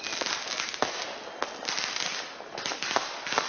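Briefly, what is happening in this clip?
Many New Year's fireworks going off at once, near and far: a continuous crackle with dense sharp firecracker bangs, and now and then a thin whistle from a whistling rocket.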